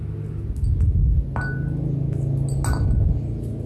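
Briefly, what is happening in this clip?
Squares of milk chocolate snapped off a bar and dropped into a ceramic bowl: about eight sharp snaps and clinks, several leaving a short ringing tone from the bowl.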